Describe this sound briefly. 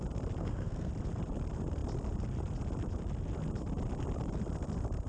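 Wind rushing over the microphone of a motorcycle at road speed, steady throughout, with the engine and tyre noise beneath it.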